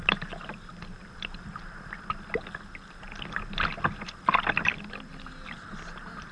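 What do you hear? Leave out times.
Sea kayak moving through choppy water, heard from a camera on its bow deck. Small waves slap and splash against the hull at an irregular pace over a steady wash of water noise, with the paddle blades dipping in on each stroke.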